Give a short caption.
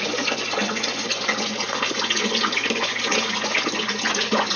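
Water splashing and trickling steadily into a koi tank, with many small crackles and a steady low hum underneath.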